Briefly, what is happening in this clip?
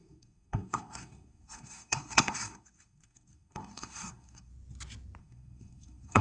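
Irregular knocks, clanks and rattles as a 3/4-inch lever-type tube bender and soft copper tube are handled and set against a plywood bench during bending. Some strikes leave a brief metallic ring.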